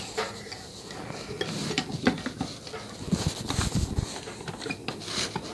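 Small metal parts of a brass model locomotive boiler and its chassis clicking and knocking as they are handled and pushed together, with a cluster of heavier knocks about halfway through.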